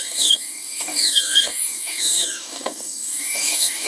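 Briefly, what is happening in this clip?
Palms squeaking as they rub back and forth over glossy HPL laminate, pressing it down onto a plywood board. It is a long run of high, wavering squeaks, each rising and falling in pitch.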